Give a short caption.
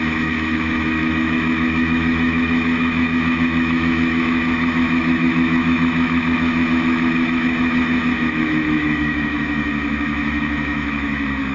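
Paramotor engine and propeller running at high throttle in flight.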